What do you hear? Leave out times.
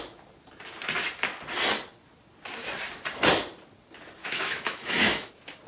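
A karateka stepping in and back and punching at his own pace.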